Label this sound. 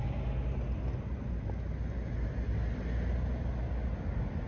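traffic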